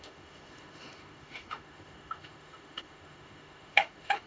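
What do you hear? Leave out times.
Soft mouth clicks and chewing from eating by hand.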